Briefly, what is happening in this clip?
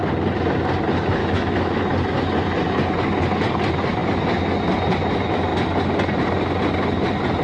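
Tesab 700i mobile jaw crusher running.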